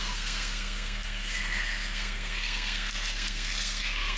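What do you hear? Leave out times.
A TV drama's soundtrack playing: a steady noisy wash with faint, muffled voices under it.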